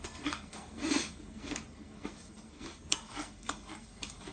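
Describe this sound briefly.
Bites and chewing of a slab of snowy, frost-covered ice, crunching in quick irregular crackles throughout.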